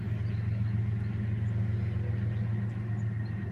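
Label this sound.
locomotive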